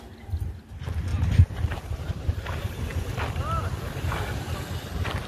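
Wind buffeting the microphone: a low, uneven rumble that comes in about half a second in and keeps on.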